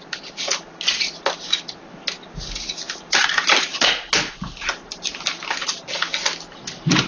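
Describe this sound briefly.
Trading cards being handled.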